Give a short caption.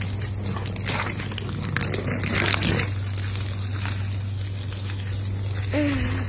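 Water from a garden hose spattering and splashing on a wet wooden deck while a husky snaps and bites at the stream, a dense irregular crackle of small splashes and chomps. A steady low hum runs underneath.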